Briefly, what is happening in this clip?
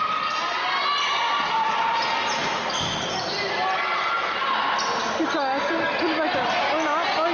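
Basketball game in a gym: a ball dribbling on the hardwood court, with players' and spectators' voices echoing in the large hall.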